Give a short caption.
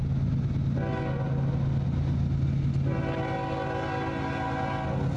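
CSX diesel freight locomotive sounding its multi-chime air horn as it approaches.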